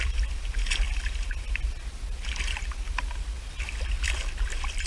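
Rainbow trout splashing in a landing net held in the water: a few short, irregular splashes over a steady low rumble.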